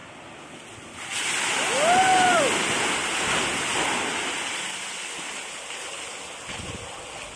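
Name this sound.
water bucket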